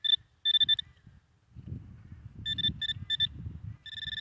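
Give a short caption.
Garrett pinpointer beeping as its tip is worked through the dug soil, signalling a buried metal target.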